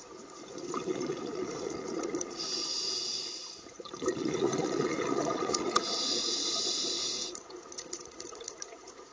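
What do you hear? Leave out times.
Scuba diver breathing through a regulator underwater: a sharp hiss on each inhalation and a rumbling burst of exhaled bubbles on each exhalation. Slow breaths, about four in all.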